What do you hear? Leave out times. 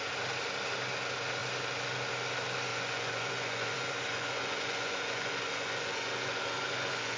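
Butler Elgamill CSN10 bed-type milling machine running under power.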